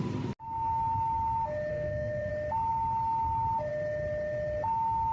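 An ambulance siren sliding down in pitch is cut off abruptly under half a second in. Then a railway level-crossing warning alarm sounds, alternating a high and a low tone, each held about a second: the crossing is closed for an approaching train.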